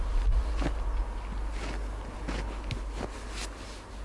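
Outdoor wind rumbling on the microphone, loudest about half a second in, with a handful of soft scuffing footsteps on dry ground.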